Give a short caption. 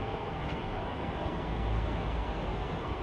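Warship-class diesel-hydraulic D821, with its Maybach MD650 engines, under power as it pulls a train of coaches out of the station. It runs as a steady rumble mixed with the rolling of the coaches' wheels on the track.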